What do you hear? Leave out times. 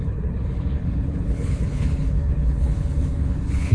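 Scania K440IB coach's 13-litre straight-six and running gear heard from inside the passenger cabin: a steady low rumble.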